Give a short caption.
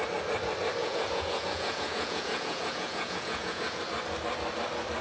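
O scale electric model train running along three-rail track.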